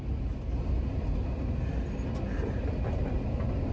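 Steady low rumble of engine and road noise heard inside the cab of a moving van.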